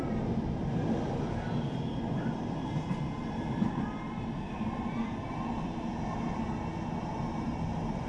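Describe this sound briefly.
Manchester Metrolink tram heard from inside the passenger saloon, pulling away and running along the track: a steady rumble of wheels on rail and running gear.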